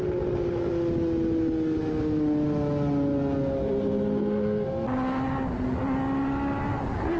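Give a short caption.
Kawasaki sport motorcycle's inline-four engine at highway speed, heard from the rider's seat with wind noise on the microphone.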